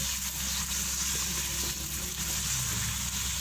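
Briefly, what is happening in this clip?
Raw chicken pieces frying in hot oil in a pot, a loud steady sizzle, while being stirred and turned with a spatula: the chicken being lightly fried before the ground spices go in. A low steady hum runs underneath.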